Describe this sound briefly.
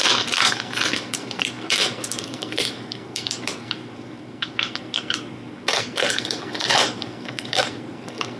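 A utensil clinking against a ceramic bowl several times, each knock ringing briefly.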